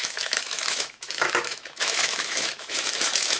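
Thin plastic mailing bag crinkling as hands pull it open and rummage inside it, with a couple of brief pauses.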